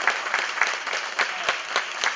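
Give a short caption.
Audience applauding, a dense steady patter of many hands clapping that sets in suddenly just before and carries on throughout.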